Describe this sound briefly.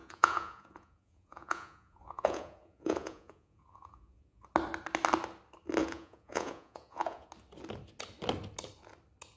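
Close-up bites and chewing of dry clay pieces: sharp, irregular crunches in clusters, with quieter chewing between them.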